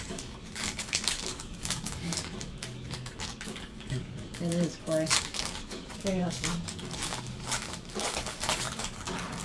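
Foil trading-card pack wrappers crinkling and tearing as packs are opened by hand, with quick irregular rustles and clicks throughout.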